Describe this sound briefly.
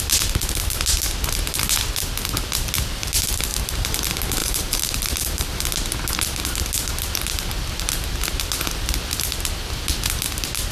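Wood campfire crackling, with many sharp, irregular pops.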